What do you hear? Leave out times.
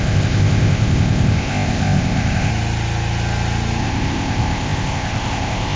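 Toyota Land Cruiser 200 Series V8 diesel running through an aftermarket dual 3-inch stainless exhaust, working under load.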